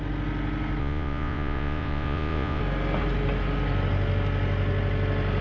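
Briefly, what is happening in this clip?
Cat 259D compact track loader's diesel engine running steadily as the machine moves in and raises its lift arms.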